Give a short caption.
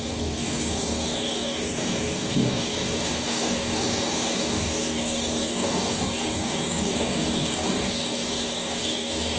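Kärcher K3 Power Control electric pressure washer running on its medium car setting: a steady pump hum under the hiss of the water jet spraying against a car's bodywork.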